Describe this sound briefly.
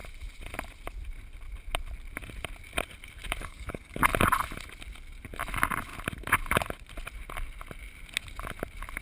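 Mountain bike ridden fast down a rough forest trail: tyres rumbling over stones and dirt, and the bike clattering and rattling over bumps, with wind noise on the microphone.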